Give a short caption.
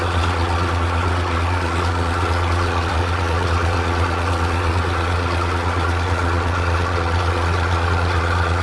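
Torpedo 4506 tractor's diesel engine running steadily as the tractor drives along, heard from the driver's seat.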